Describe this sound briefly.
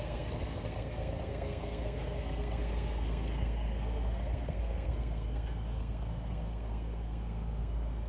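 Road traffic along a city street.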